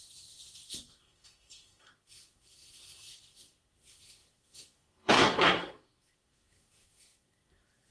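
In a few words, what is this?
brush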